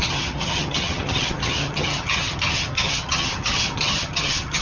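A gloved hand scrubbing or rubbing the fiberglass hull floor of a boat's bilge in quick, even strokes, about three a second.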